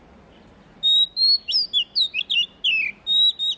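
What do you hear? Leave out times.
Oriental magpie-robin singing.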